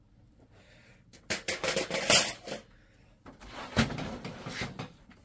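A beige steel-and-plastic PC tower and its removed side panel being handled: a burst of clattering clicks and rattles about one and a half seconds in, then a sharp knock and more rattling a second or so later as the case is turned and set down.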